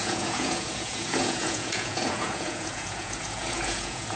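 Marinated chicken and masala sizzling in oil in a clay pot while being stirred with a steel spoon, with a couple of sharp clinks of the spoon against the pot. The chicken is being sautéed until the masala coats it and the oil separates.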